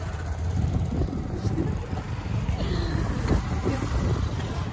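Wind buffeting the microphone and road noise on a moving two-wheeler, a steady low rumble.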